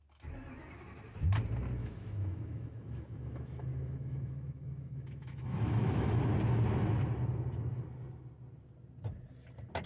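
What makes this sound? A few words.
truck engine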